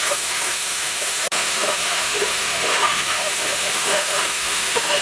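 Ginger-garlic paste sizzling in hot oil and ghee in a large pot: a steady frying hiss, with a flat metal spatula stirring through it. The hiss breaks off for an instant about one and a half seconds in.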